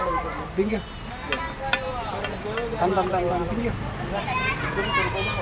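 Crickets trilling in a steady high note through the night air, under faint voices and a few light clicks.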